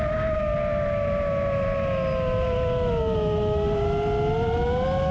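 Motors and tri-blade propellers of a 7-inch long-range FPV quadcopter whining in flight, over a steady low wind rumble. The whine sinks in pitch a few seconds in and rises again near the end as the throttle is eased and reapplied.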